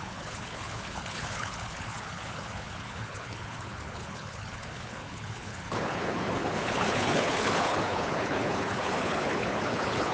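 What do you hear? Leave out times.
Swollen river running high with rain and snowmelt: a steady rush of flowing water that jumps louder and quieter several times.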